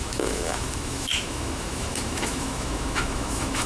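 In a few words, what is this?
playing cards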